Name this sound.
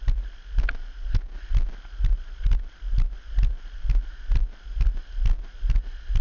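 footsteps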